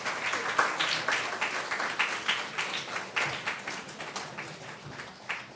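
Applause from a small audience, a patter of hand claps that thins out and fades near the end.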